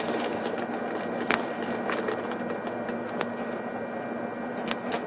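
Trading cards being handled, with a few faint scattered clicks and light rustles as cards are moved between the hands, over a faint steady hum.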